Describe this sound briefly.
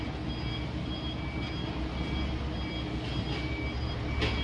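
Truck reversing alarm beeping at an even pace over the steady low running of the engine as a loaded semi-trailer dump truck backs up; a few sharp knocks.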